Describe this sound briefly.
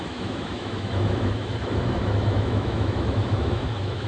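Rosenberg mechanical ventilation fans running with a steady low rumble.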